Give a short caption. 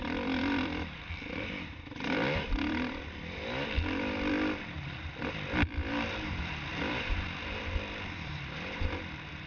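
Motocross bike engine heard from a helmet camera, revving up hard and backing off again and again as the rider accelerates out of corners and up the track, with wind rumble on the microphone.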